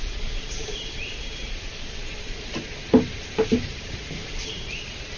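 Steady high-pitched insect drone, with a short rising chirp repeating about every four seconds and a few soft knocks near the middle.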